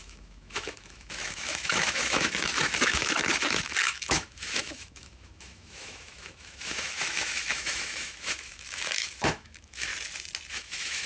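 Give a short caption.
Clear plastic packaging crinkling and crumpling as it is squeezed and worked in the hands, in irregular stretches, with three sharp snaps along the way.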